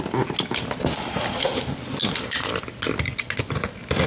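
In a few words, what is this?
utility knife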